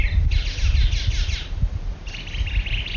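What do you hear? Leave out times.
Songbird singing a long run of varied, warbling phrases, with short pauses between them.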